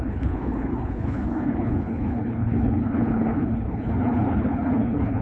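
Steady low drone of an airplane's engines passing overhead, continuous throughout.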